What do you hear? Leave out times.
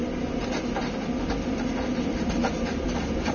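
Pen writing by hand on paper: quiet, irregular scratching strokes of handwriting.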